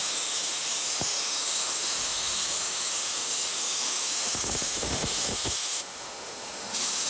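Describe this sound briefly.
CNC plasma cutting torch arc hissing loudly as it cuts steel plate. The hiss changes level abruptly a few times.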